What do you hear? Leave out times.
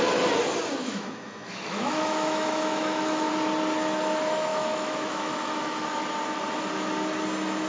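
Forklift hydraulic pump whining steadily as it powers a rotator attachment turning the forks.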